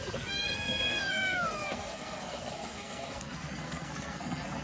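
A domestic cat meows once, a long meow of about a second and a half that rises and then falls in pitch, over the steady trickle of a small stream.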